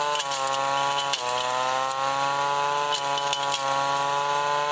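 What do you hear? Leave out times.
A two-stroke chainsaw engine drives a portable ore sample mill that is grinding rock. The engine runs at high revs, its pitch climbing and sagging again and again.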